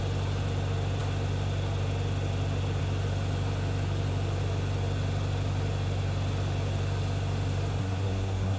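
Lincoln SA-200 engine-driven welder running steadily under a light load while it powers a TIG arc, an even hum with no change in speed.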